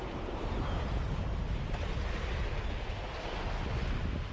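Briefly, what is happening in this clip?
Wind buffeting the microphone over sea surf washing on a rocky shore: a steady rushing noise with a heavy low rumble.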